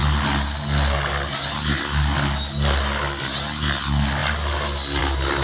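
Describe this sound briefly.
Align T-REX 700E DFC electric RC helicopter in flight: rotor blades chopping with a steady high whine from the motor and drive, the chop pulsing as the blade pitch changes.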